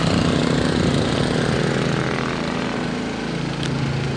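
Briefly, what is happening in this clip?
A steady engine hum that slowly fades, over rushing wind noise from riding a bicycle.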